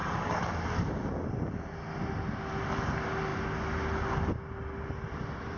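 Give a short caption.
Steady engine drone with a hiss that swells and eases at times.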